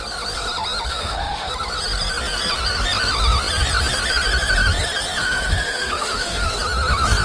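Whine of the small 280 brushed electric motor and gearbox of a 1/12 scale MN78 RC crawler, its pitch wavering up and down as the throttle and load change, over a low rumble.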